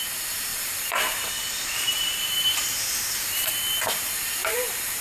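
Long bamboo pole knocking as it is stood upright and worked into place: one sharp hollow knock about a second in, then three lighter knocks near the end, over a faint steady high tone.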